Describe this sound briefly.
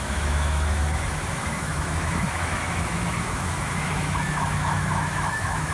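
High-pressure fog misting system running, with a steady machine noise and a low hum.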